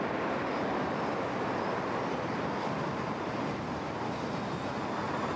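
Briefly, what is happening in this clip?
Steady road noise of a car driving on city streets: tyres rolling on asphalt and wind, with other traffic around.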